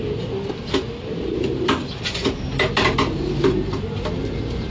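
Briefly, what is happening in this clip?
Racing pigeons cooing.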